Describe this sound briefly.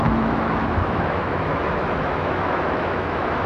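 Steady outdoor roar of road traffic and wind.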